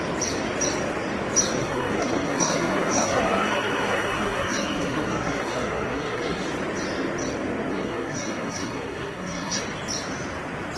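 Birds chirping: short high chirps, two or three a second, over a steady background hiss.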